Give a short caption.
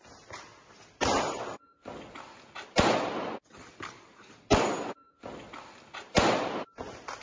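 Rifle and pistol gunshots fired in quick pairs and short strings, about two dozen in all, each with a long echo in a brick-walled indoor range, as shooters switch from the long gun to the pistol.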